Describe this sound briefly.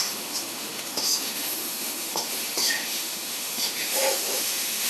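Prawns sizzling in oil and spice paste in a metal wok over a high gas flame, while a metal spatula stirs and scrapes against the pan in irregular clatters.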